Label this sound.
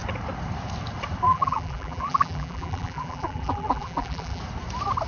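poultry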